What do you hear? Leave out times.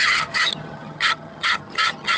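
Shimano Saragosa 10000 spinning reel's drag buzzing as a hooked amberjack pulls line off.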